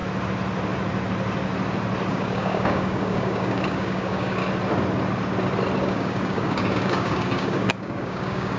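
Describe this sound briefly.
1995 Chevrolet Cheyenne 3500 HD dump truck driving away along a street.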